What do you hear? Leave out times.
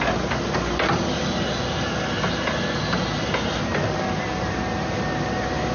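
JCB 3DX backhoe loader's diesel engine running steadily while the backhoe digs.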